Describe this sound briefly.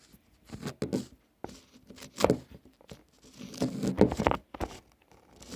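Handling noise from a plastic dinosaur action figure being moved and posed: irregular rustles and scrapes with a few light knocks, some from a hand brushing close to the phone's microphone.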